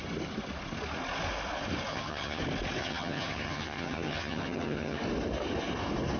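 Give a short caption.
Heavy earthmoving machinery engines running with a low, uneven rumble, mixed with wind buffeting the microphone.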